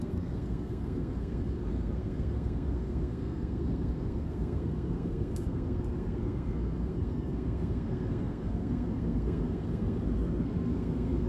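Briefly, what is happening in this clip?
Steady cabin noise of an Airbus A321neo descending on approach: the low rumble of its Pratt & Whitney geared turbofan engines and the airflow, heard from a window seat by the wing, with a faint high whine over it.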